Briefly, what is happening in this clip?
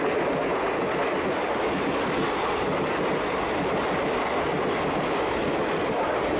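EMD WDP4B diesel locomotive (16-cylinder two-stroke engine) passing at speed.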